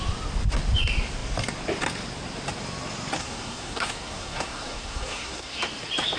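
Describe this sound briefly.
Small birds chirping in short repeated bursts over a steady high insect whine.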